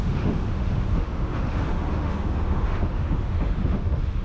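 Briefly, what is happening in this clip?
Wind buffeting a moving microphone on a running person: a steady, loud, low rumble with rushing noise, and faint irregular taps throughout.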